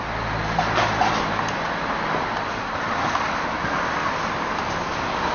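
Steady street-traffic noise with a low engine-like hum, broken by a few sharp clicks.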